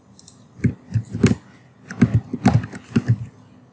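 Computer keyboard and mouse clicking in two short clusters of quick keystrokes and clicks, as text is selected, copied and pasted.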